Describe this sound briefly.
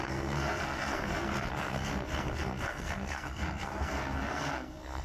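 ALZRC N-Fury T7 electric RC helicopter in 3D flight.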